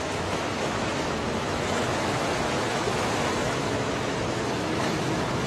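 Steady wash of waves and surf with wind noise, under a faint low hum of boat engines.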